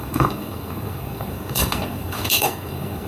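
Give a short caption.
Sharp clicks and snaps at irregular intervals, often two in quick succession: a spring-loaded desoldering pump being cocked and fired while faulty diodes are desoldered from a power-supply circuit board.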